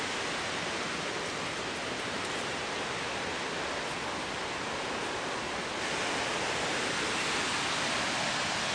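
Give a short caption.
Victoria Falls roaring.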